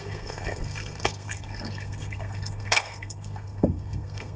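Water dripping and trickling as a plastic pond vortex chamber is handled in its filter pit, with a few sharp knocks, the loudest about three seconds in. A low steady hum runs underneath.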